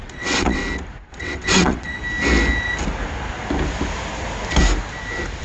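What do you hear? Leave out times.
Cordless drill-driver running in a series of short bursts with a motor whine, driving the bolts that fasten the fenders. A few light clicks come just before.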